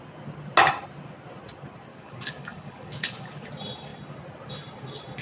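Eggs being cracked on the rim of a steel bowl and their shells pulled apart: one sharp crack about a second in, then a few lighter taps and clicks, over a faint low hum.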